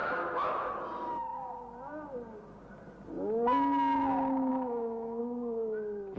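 Eerie, drawn-out animal howls. Several overlapping cries gliding in pitch come first, then one long wavering howl is held for about three seconds. A sudden loud crash cuts it off near the end.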